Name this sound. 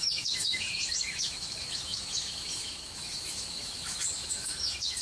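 insects and bird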